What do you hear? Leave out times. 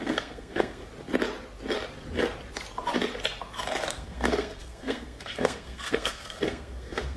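Hard ice being bitten and chewed in the mouth up close.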